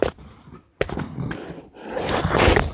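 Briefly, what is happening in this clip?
Handling noise: sharp knocks and rustling as the phone filming bumps and rubs against the woven sack.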